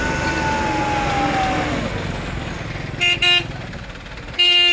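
Truck horn sounding two short toots about three seconds in, then one longer toot near the end, after the truck's engine has quietened with a slowly falling whine.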